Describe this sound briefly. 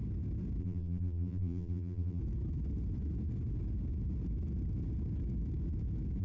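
Airliner cabin noise: the steady low rumble of the jet engines and airflow in flight, heard from inside the cabin.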